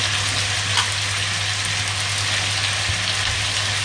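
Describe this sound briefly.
Stir-fry sizzling in a hot pan as it is tossed, with several sharp knocks of the spatula against the pan.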